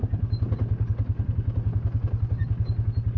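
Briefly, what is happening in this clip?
ATV engine running at a steady low speed as the quad crawls over a rocky trail, a constant low drone that barely changes in level.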